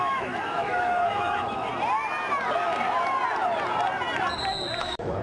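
Football crowd yelling and cheering during a play, many voices overlapping. Near the end a referee's whistle blows for about half a second, then the sound cuts off suddenly.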